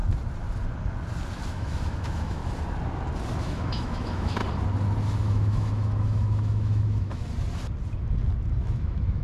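Wind buffeting the microphone with a low rumble, over scattered rustles and clicks of grocery bags being handled and packed onto a parked motorcycle. A steady low hum joins about four and a half seconds in and stops a couple of seconds later.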